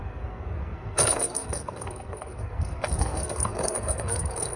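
A ball rolling and rattling around the plastic track of a cat's circular track toy. It starts suddenly about a second in and comes in two spells with a short pause between them.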